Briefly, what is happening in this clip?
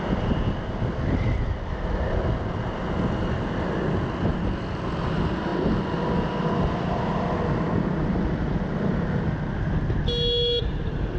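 Steady road traffic noise on a city street.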